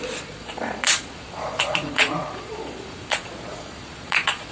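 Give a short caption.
A severe macaw's beak making sharp, irregular clicks, a dozen or so, some in quick pairs, as it picks at and shreds a paper towel, with soft paper rustling between them.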